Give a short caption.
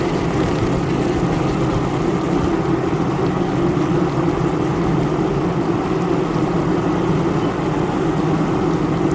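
Honey bees at a hive humming steadily, a dense low drone that does not change.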